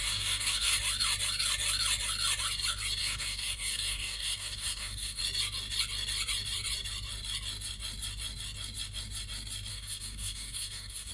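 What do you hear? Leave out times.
VG10-core santoku blade scraped rapidly back and forth on a coarse whetstone in continuous, even strokes, grinding chips out of the edge at a raised sharpening angle.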